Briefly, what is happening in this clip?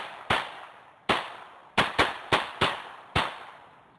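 Nine shots from a Smith & Wesson 2206 semi-automatic .22 pistol firing Aguila SSS 60-grain subsonic .22 LR rounds, in a ragged string with some shots in quick pairs, each a sharp report trailing off in a short echo. The pistol cycles every round with no malfunction during the function test.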